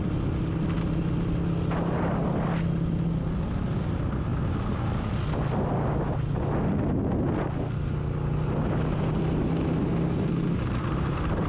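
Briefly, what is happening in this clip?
Motorbike riding at a steady pace: the engine runs with an even hum that shifts a little in pitch a few times, under heavy wind buffeting on the microphone.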